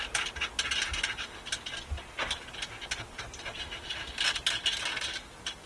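A nut and washers being fitted by hand onto a heater mounting bolt: irregular small metallic clicks and rubbing, with a few dull knocks.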